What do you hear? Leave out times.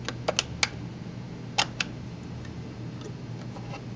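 Irregular clicks and knocks of 2.5-inch hard drives being slid into the drive bays of an Addonics Compact RAID enclosure and the bay doors and levers snapping shut, in clusters with pauses between, over a steady low hum.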